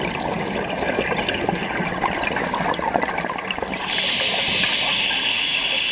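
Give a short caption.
A scuba diver breathing through a regulator underwater.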